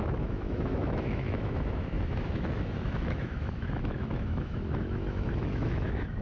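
Steady wind rumble on the microphone of a moving ride, with a vehicle engine running underneath.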